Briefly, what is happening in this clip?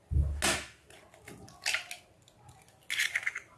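Three eggs cracked one by one into a glass bowl: a series of sharp taps and cracks of eggshell, about a dozen in all, spaced irregularly.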